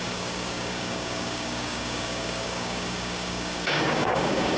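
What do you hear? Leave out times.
Steady hiss with a faint low hum, the background noise of an old 1983 videotape broadcast transfer.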